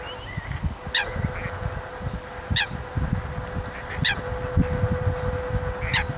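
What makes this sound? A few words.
waterbird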